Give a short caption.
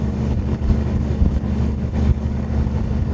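Train carriage running.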